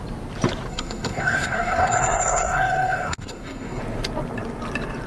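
A rooster crowing once in one long held call of about two seconds, cut off suddenly.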